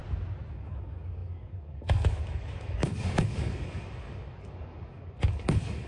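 Aerial firework shells bursting: about six sharp bangs in three pairs, the first about one and a half seconds in, the next a second later and the last near the end, with a low rolling rumble and fading crackle between them.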